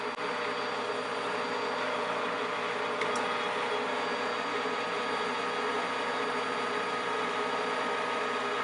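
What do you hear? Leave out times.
Metal lathe running under power with the lead screw engaged for a scratch pass of single-point threading on an aluminium plug.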